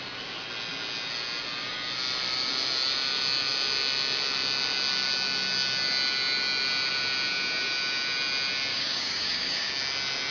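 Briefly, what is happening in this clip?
Rotary tattoo machine's small electric motor running with a steady buzz.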